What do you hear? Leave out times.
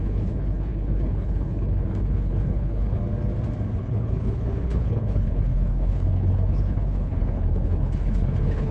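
Interior of a Scania CN230UB single-deck bus on the move: steady engine and road rumble, with whining tones from the drivetrain that rise and fall as the bus speeds up and slows down, and light rattles from the saloon.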